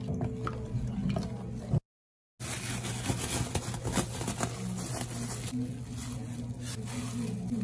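Wooden spoon stirring a thick soy-based marinade in a plastic tub, with wet sloshing and light taps on the tub. After a short break, crinkling from a disposable plastic glove, then the soft wet squish of raw chicken pieces being laid into the marinade. A steady low hum runs underneath.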